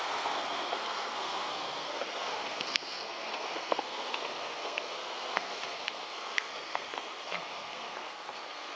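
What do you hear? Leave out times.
Kananaskis River running shallow over rocks: a steady rush of water that slowly grows fainter.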